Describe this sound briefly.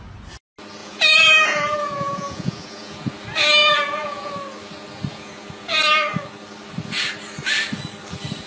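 Meowing.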